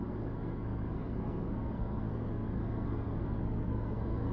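Steady low drone of engine and tyre noise inside a small 4x4's cabin while it cruises through a road tunnel.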